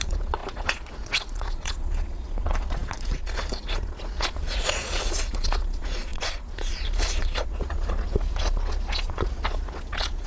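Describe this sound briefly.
Close-miked eating: biting into and chewing grilled, chili-spiced meat skewers, with irregular bites, chews and mouth sounds throughout.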